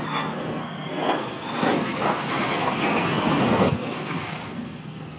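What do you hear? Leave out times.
Hovering jet aircraft's engine running with a loud roar and a high whine that slowly glides in pitch. The jet crashes.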